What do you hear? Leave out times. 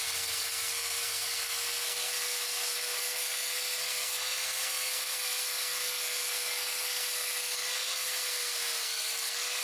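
Angle grinder with a sanding disc running continuously while a knife is pressed against the spinning disc: a steady motor whine that dips slightly in pitch now and then under the load, over the hiss of sanding.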